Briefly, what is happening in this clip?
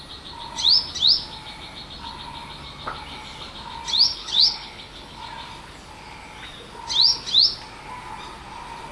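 Olive-backed sunbird (yellow-bellied sunbird) calling.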